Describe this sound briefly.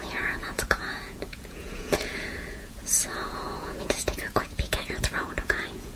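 A person whispering.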